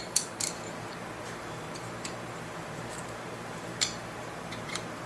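A few light metallic clicks of tongue-and-groove pliers against a steel bolt, nut and disk being handled: three quick clicks just after the start, a single one about four seconds in, and a faint one near the end.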